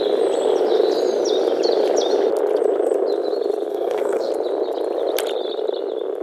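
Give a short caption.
Breeding chorus of many male European common frogs (Rana temporaria) calling at once: a continuous deep grumbling made through their vocal sacs, the males' mating call.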